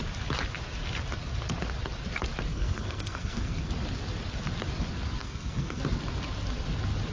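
Heavy rain falling steadily, with large drops landing close by in sharp, irregular ticks.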